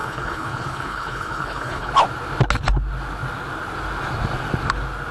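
Motor scooter riding at speed: steady wind rush over the microphone with engine and road rumble underneath, broken by a few sharp knocks and a low thump about halfway through.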